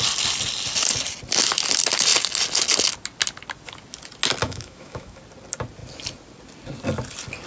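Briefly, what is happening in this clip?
A small plastic packet of candy sprinkles crinkling as it is opened and handled.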